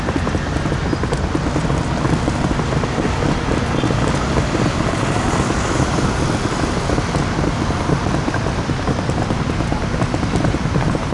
Kaohsiung Station, Kaohsiung City - Hand luggage
Hand luggage in the old Railway Station Square, Sony PCM D50
苓雅區 (Lingya), 高雄市 (Kaohsiung City), 中華民國, 5 April 2012